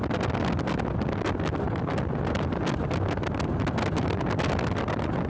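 Jet boat running at speed, heard from an open seat as a loud, steady rush. Wind buffets the microphone over the engine and water noise.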